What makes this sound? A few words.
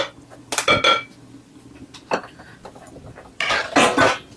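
spoon and bowl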